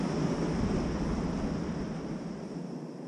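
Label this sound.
ocean waves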